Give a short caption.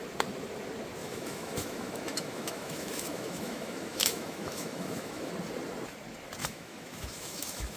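Steady rush of a nearby stream, with a few sharp clicks and knocks.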